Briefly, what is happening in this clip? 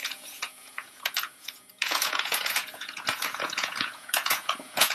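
Newspaper wrapping crinkling and rustling as it is pulled open by hand.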